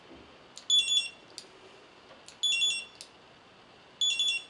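Motorola RS507 ring barcode scanner beeping three times, each a quick run of high-pitched beeps about a second and a half apart, as programming barcodes are scanned. The quick high multi-beep is the scanner's sign of a good read, a programming barcode accepted.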